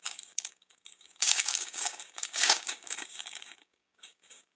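Baseball card pack's wrapper crinkling and tearing as it is opened, loudest through the middle and stopping about a second before the end.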